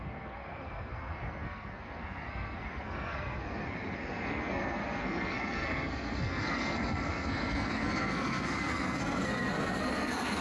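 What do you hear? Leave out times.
British Airways Airbus A319 jet engines on final approach, passing low overhead.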